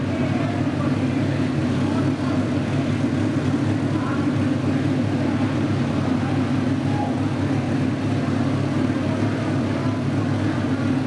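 Dirt track race car's carbureted engine running steadily at a constant speed, an even rumble with no revving.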